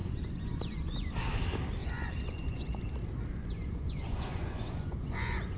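Crows cawing: harsh calls about one and a half seconds in, again around two seconds, and loudest near the end, with a few short falling whistles from other birds, over a steady low rumble.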